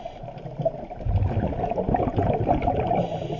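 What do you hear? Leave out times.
Scuba diver breathing through a regulator underwater. Each breath is a short hiss on the inhale.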